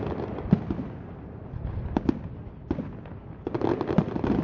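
Aerial firework shells bursting: a string of sharp bangs over a continuous rumble, a few spaced out early, then more rapid bangs and crackling near the end.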